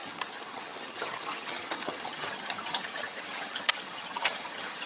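Steady light rain, a soft even hiss with scattered sharper drop hits.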